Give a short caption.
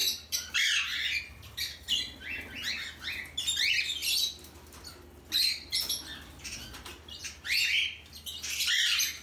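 Caged pet birds chirping and squawking.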